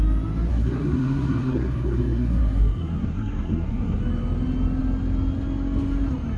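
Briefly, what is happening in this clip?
Alexander Dennis Enviro200 single-deck bus heard from inside the cabin. Its engine and gearbox whine rises as it accelerates and falls back at each gear change or slowdown, in several pulls.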